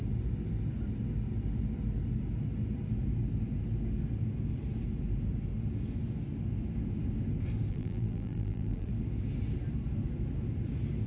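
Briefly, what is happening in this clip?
Airliner cabin noise on approach to landing: a steady low rumble of the engines and the airflow past the fuselage, heard from inside the cabin.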